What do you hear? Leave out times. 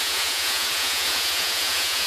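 Vapor abrasive blasting nozzle spraying crushed recycled glass and water onto old wood, stripping paint and stain: a loud, steady hiss.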